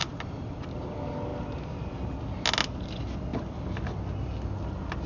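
A nylon zip tie being pulled tight through its ratchet, one short zipping rasp about two and a half seconds in, with small clicks of the tie and the rubber mat being handled.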